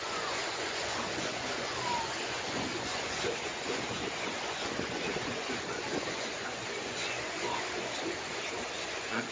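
A river cruise boat under way: steady motor noise mixed with water washing along the hull and wind on the microphone.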